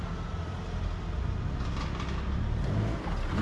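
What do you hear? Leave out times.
A forklift engine runs under a steady low hum while the forklift carries a pallet of roof tile toward a pickup bed.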